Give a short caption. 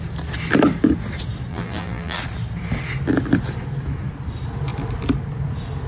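Crickets trilling with a steady high-pitched tone. Over it come scattered clicks and knocks from handling an inflatable kayak's aluminium seat frame, straps and buckles.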